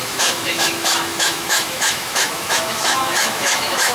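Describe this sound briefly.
European hedgehog huffing in courtship.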